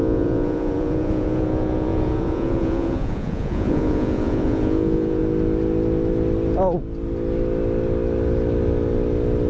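Honda Wave underbone motorcycle with a 54 mm big-bore single-cylinder engine pulling under throttle, its note rising steadily. It breaks off briefly for a gear change about three seconds in, then picks up and climbs again, with wind rumbling on the microphone underneath.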